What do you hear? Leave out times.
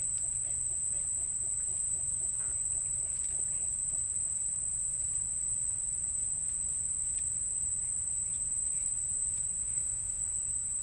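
Steady high-pitched drone of insects, unbroken and even in level, over a low background rumble, with a few faint short chirps.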